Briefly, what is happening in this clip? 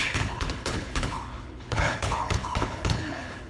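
Boxing gloves thudding into hanging heavy bags: two people throwing quick runs of straight punches, the hits coming unevenly and often several in a row.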